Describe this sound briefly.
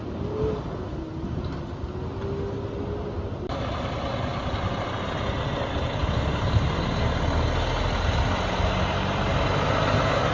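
Road trains rolling past: a heavy diesel truck's engine running under load with tyres crunching on gravel.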